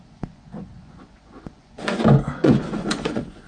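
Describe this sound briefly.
Handling noises of hands and tools on a plastic RC boat hull.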